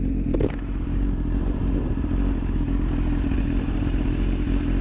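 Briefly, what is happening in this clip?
BMW S1000RR inline-four engine running at steady low revs while the bike rolls slowly, with wind and road noise.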